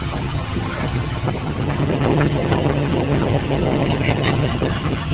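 Pontoon boat's motor running steadily underway, with wind buffeting the microphone and water rushing past, the wind and water growing louder about one and a half seconds in.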